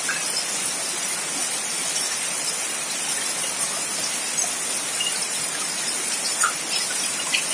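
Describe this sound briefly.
Steady rain falling on trees and wet ground, an even hiss dotted with scattered sharper drops and splashes.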